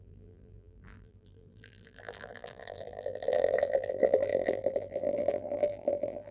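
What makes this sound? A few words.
liquid pouring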